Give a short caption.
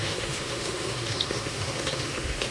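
Hot water running from a kitchen faucet whose aerator is submerged in a full bucket: a steady rush of water under water, with faint scattered crackles.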